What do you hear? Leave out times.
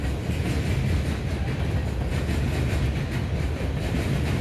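Freight train cars rolling past close by: a steady heavy rumble of steel wheels on the rails with clacking over the track.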